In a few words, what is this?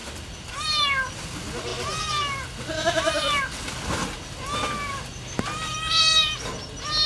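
kitten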